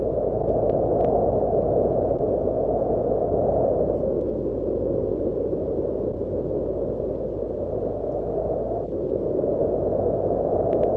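Wind blowing in a steady low rush. It eases through the middle and picks up again near the end.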